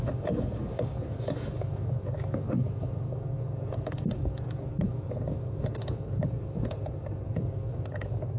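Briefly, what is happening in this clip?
Small ratchet wrench clicking in short, irregular runs as it drives a mounting screw home on a heat door actuator.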